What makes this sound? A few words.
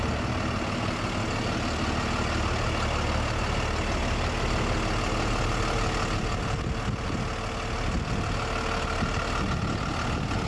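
diesel engine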